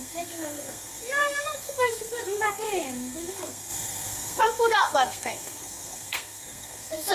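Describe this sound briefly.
Children's voices talking, mostly one girl speaking close to the microphone.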